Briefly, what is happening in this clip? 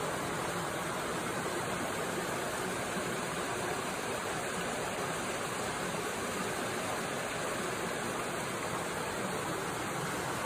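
Muddy storm runoff pouring over a small rocky waterfall into a pool: a steady, unbroken rush of water.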